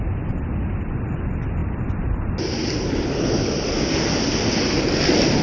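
Rough sea surf breaking and foaming over shore rocks, a steady roar with wind buffeting the microphone. About two seconds in it turns suddenly brighter, closer and slightly louder.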